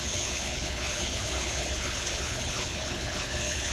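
Steady machine noise: a low rumble under an even hiss, unbroken throughout.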